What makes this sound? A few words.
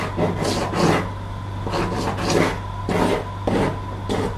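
pastel stick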